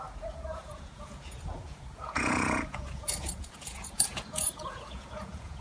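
Vizsla puppy playing with a nylon leash on grass, mouthing and pawing it, with scattered light clicks and rattles from its metal clip. About two seconds in comes one short, loud, voice-like cry lasting about half a second.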